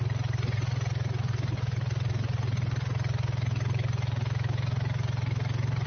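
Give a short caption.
Boat motor running steadily at speed while towing a tube, a constant low drone over the rush of water and wind.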